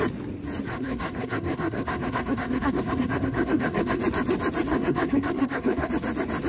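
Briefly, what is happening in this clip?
Small hand saw cutting through a dead wooden branch in quick, even back-and-forth strokes.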